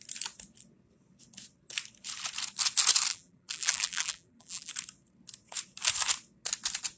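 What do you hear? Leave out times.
Fluted paper pan liner crinkling and rustling in short, irregular bursts as brownie batter is pushed and spread against it in a metal baking pan.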